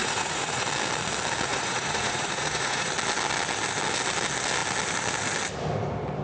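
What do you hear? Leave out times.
MIG welding arc from an ESAB EM 235ic welder on 3/8-inch steel plate, running 0.035 solid wire with pure argon shielding gas at 30 volts.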